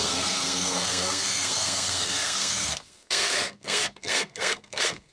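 Cordless drill-driver running steadily for about three seconds, driving a screw into plywood, then a string of short rubbing strokes, about two a second.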